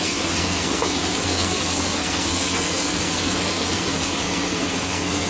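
Onion and tomato-puree masala sizzling steadily in hot oil in a pot as it fries.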